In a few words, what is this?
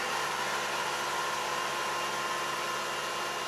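combine harvester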